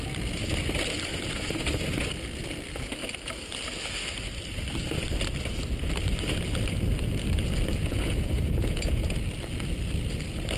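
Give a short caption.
Mountain bike rolling fast over a dirt forest trail, heard from a camera riding along.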